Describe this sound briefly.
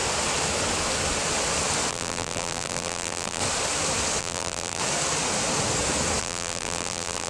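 Steady rush of river water pouring over the edge of a low concrete weir.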